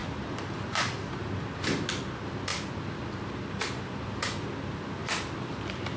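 Irregular sharp plastic clicks and taps, about eight of them, from hands working a Fujifilm Instax Mini 9 instant camera. The loudest comes near the end, a click with a dull thump.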